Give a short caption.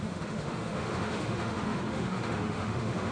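Motorstar 6.5 HP single-cylinder four-stroke gasoline engine running steadily, belt-driving the turning drum of a one-bag cement mixer.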